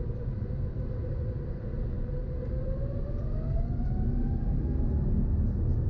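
Airbus A350-900's Rolls-Royce Trent XWB engines spooling up for the take-off roll, heard from inside the cabin: a deep, steady rumble with a whine that rises slowly in pitch as the aircraft speeds up.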